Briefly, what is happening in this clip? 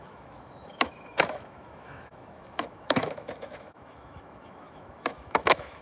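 Skateboard popping, flipping and landing on rough asphalt, over and over as kickflips are tried.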